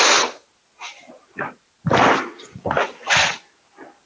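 Karate gi snapping and bare feet moving on the mat as kata techniques are performed: a sharp whip-like snap right at the start, the loudest, then further snaps about two and about three and a half seconds in, with softer rustles between.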